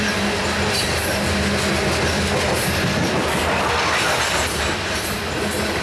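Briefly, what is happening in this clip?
Loaded coal train's hopper cars rolling past: a steady loud rumble of steel wheels on rail.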